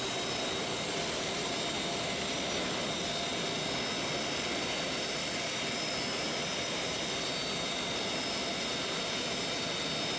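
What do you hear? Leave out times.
Twin General Electric CF6-80E1 turbofans of an RAAF Airbus A330-200 MRTT running at taxi power, a steady jet whine with several thin, high whistling tones over a loud rush.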